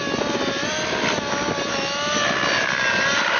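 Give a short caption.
Align T-Rex 600 Nitro RC helicopter flying aerobatics: its two-stroke glow engine and rotors make a continuous whine whose pitch keeps rising and falling as the throttle and blade pitch change through the manoeuvres.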